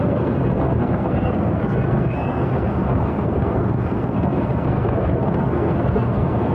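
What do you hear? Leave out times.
Fireworks display: many aerial shells bursting in quick succession, their bangs merging into a continuous low rumble.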